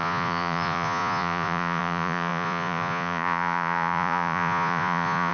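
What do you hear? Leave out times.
Steady outdoor ambience: a constant hiss with a high, pulsing insect-like call and a couple of faint chirps.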